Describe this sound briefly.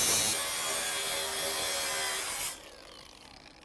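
Cordless angle grinder with a cutting disc slicing through a galvanised steel bracket. It makes two cuts.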